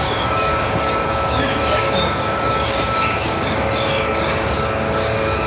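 Small birds chirping, short falling chirps about three a second, over a faint low steady rumble.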